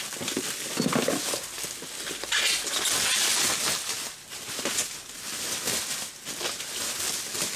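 Plastic bubble wrap being pulled and unwrapped from around a cardboard box, rustling and crinkling irregularly, loudest about two and a half to three and a half seconds in.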